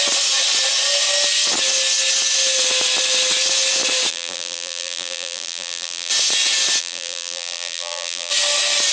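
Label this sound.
angle grinder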